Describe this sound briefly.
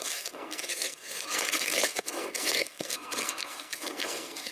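Scratching and crunching of loose dry soil, grit and dead leaves as a handheld pinpointer is poked and dragged through the dirt.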